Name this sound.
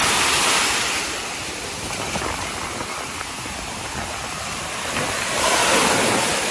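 ocean waves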